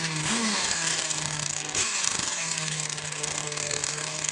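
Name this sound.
model boat engine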